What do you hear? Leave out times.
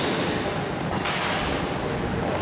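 Badminton play echoing in a sports hall.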